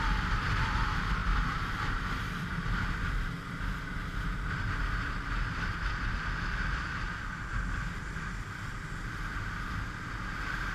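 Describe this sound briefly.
Motorcycle riding at steady speed: wind rushing over the camera's microphone, with the engine and road noise underneath.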